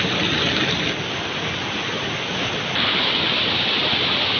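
Water cascading down a stone wall and splashing into a pool, heard as a steady rushing noise. Its tone shifts abruptly about a second in and again about three seconds in.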